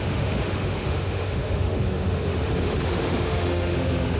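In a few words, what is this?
ocean waves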